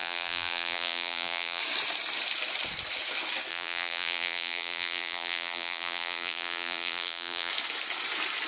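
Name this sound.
waterfall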